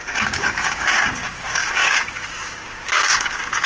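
Grit and small stones crunching and scraping on a concrete floor as they are handled, in scattered short scrapes with one louder scrape about three seconds in.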